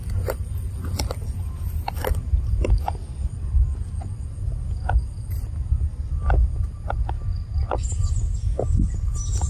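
Outdoor forest ambience: a steady high drone of insects under a constant low rumble, with scattered sharp clicks and crackles every second or so.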